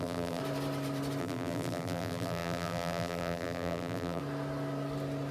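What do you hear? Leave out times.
Bobcat E10 mini excavator's diesel engine running steadily under hydraulic load while digging, its pitch sagging briefly several times as the arm works.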